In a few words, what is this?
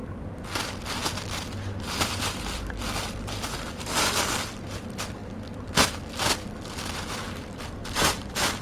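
plastic bag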